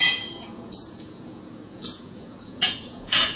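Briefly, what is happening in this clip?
Metal knife and fork clinking and scraping against a plate while cutting a pancake.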